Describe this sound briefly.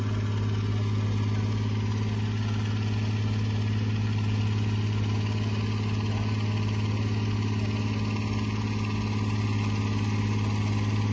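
Hürlimann H-6170T tractor's diesel engine running hard while pulling a weight-transfer sled.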